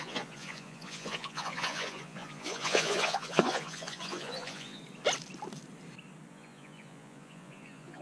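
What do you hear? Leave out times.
Water splashing and sloshing beside a kayak as a hooked fish thrashes at the surface.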